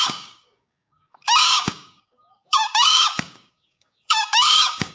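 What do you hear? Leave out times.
Male green junglefowl crowing as a challenge call to rival males: a softer call first.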